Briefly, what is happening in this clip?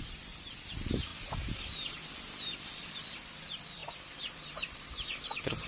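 Chickens calling around the yard, a constant run of short, high falling peeps, over a steady high hiss, with a few low thumps as the rooster is handled.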